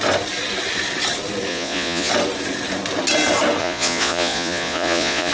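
A spatula scraping and clicking against a cooking pan, with irregular strokes about once a second, as spice paste is stirred into fried onions.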